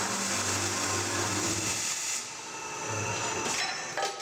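Scotchman CPO 315 HFA-CNC cold saw's 315 mm blade cutting through 1-1/2 inch tubing with a loud, dense grinding noise over a pulsing motor hum. The cut ends about two and a half seconds in, followed by a couple of short knocks.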